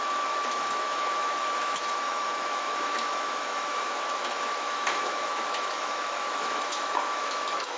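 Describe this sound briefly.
Steady hiss of assembly-line machinery with a thin high whine and scattered light clicks as prismatic battery cells are set into the stacking fixture.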